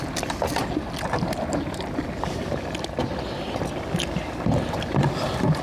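Eating sounds: chewing and sucking meat off pork back bones, with frequent small clicks and clinks of metal tongs, chopsticks and spoons against steel bowls, over a steady low rumble.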